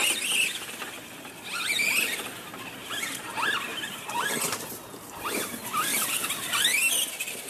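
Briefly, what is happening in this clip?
Radio-controlled trucks' motors whining, the pitch rising sharply several times as the trucks accelerate across the grass.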